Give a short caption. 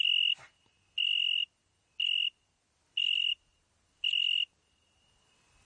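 Cricket chirping.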